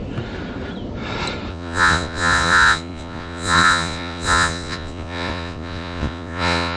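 Fishing reel working under the load of a hooked catfish, its drag and gears sounding in several short bursts about two to five seconds in, with a thin high tone running through each burst.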